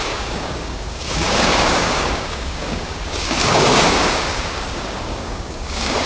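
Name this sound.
ocean waves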